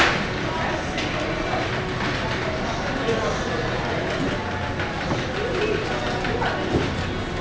Perugia, Italy - inside the supermarket